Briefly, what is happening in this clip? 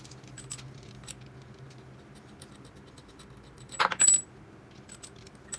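Scattered small metal clinks and ticks as lug nuts are threaded onto the wheel studs by hand.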